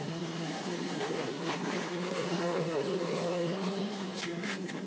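A steady motor hum whose pitch wavers slowly, with a couple of sharp knocks as a heavy piece of cut truck-tyre rubber is handled on a wooden block.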